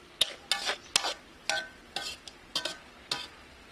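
Metal spatula scraping and clanking against a metal wok while stir-frying chicken feet, about seven ringing strokes in three seconds.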